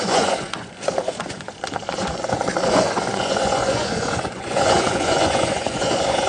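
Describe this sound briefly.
CZEM Drill One electric enduro bike being ridden: a steady motor and drivetrain whine over rushing noise, with scattered knocks.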